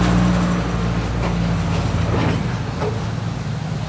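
Motor vehicle engine idling steadily close by, a low even hum that eases slightly toward the end, with a few faint clicks over it.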